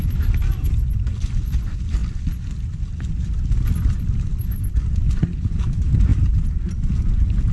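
Mountain bike riding down a rough, rutted dirt trail: a heavy low wind rumble on the microphone under tyre noise on dirt, with rapid clattering knocks and rattles from the bike over the bumps.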